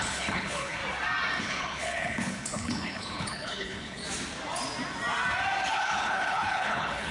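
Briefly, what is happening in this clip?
A basketball bouncing and dribbling on a hardwood gym floor during play, echoing in a large gym, with players' and spectators' voices throughout.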